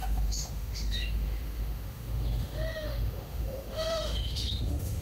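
Short animal calls: two arched, pitched calls about a second apart near the middle, with a few short high chirps before and after, over a low rumbling background noise.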